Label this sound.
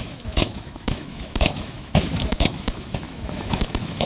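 fireworks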